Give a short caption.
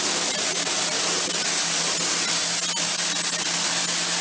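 Pressure washer spraying a jet onto shower floor tiles and grout: a loud, steady hiss with a steady low hum beneath it.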